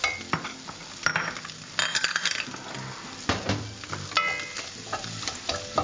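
Stir-frying a shrimp and tofu filling in a nonstick wok: a wooden spatula scraping and clacking irregularly against the pan over the sizzle of the frying food.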